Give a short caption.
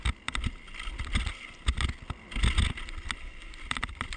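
Downhill mountain bike rolling fast over a rough dirt trail covered in dry leaves: steady tyre rush with frequent sharp knocks and rattles from the bike over bumps and roots.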